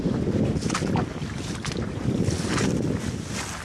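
Wind buffeting the microphone as a steady low rumble, with a few brief swishes of dry grass brushing past while someone walks through it.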